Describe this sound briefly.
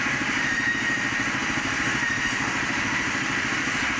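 Sawmill band saw running steadily while a very hard teak log is fed through it.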